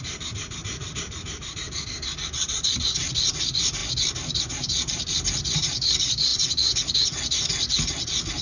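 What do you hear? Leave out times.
Steel knife blade being ground on a soaked 400-grit water stone: steady back-and-forth scraping strokes.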